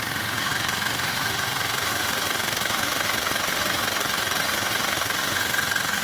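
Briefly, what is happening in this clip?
Isuzu 4HG1 four-cylinder diesel engine idling steadily.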